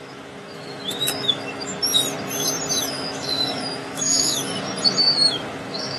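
Small birds chirping in quick high calls with short pitch slides, starting about a second in, over a faint steady hum.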